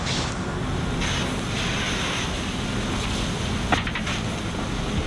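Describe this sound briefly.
Water spraying from a 1¾-inch fire hose nozzle onto a garage fire: a steady rushing hiss that swells now and then, over a steady low engine drone, with a few sharp knocks.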